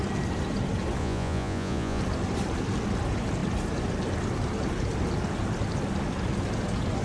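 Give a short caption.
Steady rain falling, an even hiss of water that does not let up.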